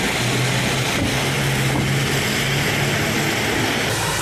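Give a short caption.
Street traffic noise.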